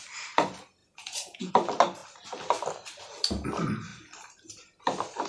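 Close-up eating noises: nan bread being torn and chewed, in irregular short bursts, with a few short muffled hums.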